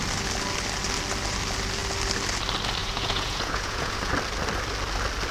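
Steady rain falling on wet ground and puddles, an even patter of drops splashing into standing water.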